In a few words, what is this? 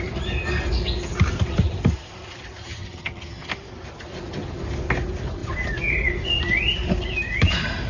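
birds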